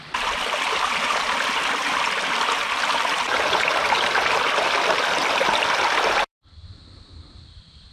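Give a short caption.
A small woodland stream splashes over rocks in a shallow riffle, a steady loud rush of water.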